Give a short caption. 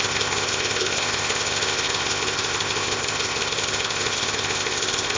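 Steady running noise of a film projector: an even mechanical whirr over a constant low hum. It stays unchanged through the picture's cuts.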